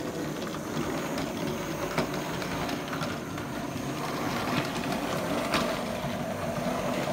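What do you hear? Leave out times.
Model railway locomotive running along its track: a steady mechanical hum and rattle.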